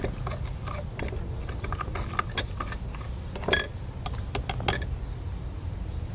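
Yellow plastic spoon stirring wet mud in a plastic cup, giving scattered light clicks and scrapes as it knocks the cup; the sharpest knocks come about three and a half and four and a half seconds in.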